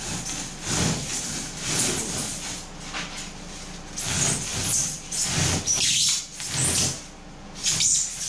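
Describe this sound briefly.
Hand saw cutting through pink extruded polystyrene foam board in a long run of back-and-forth strokes, uneven in pace.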